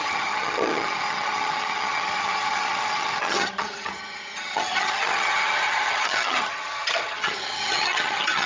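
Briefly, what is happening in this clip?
Rice cake popping machine running its cycle.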